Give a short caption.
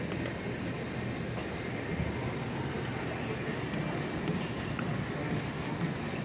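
Steady background murmur of indistinct voices with occasional light ticks and clinks.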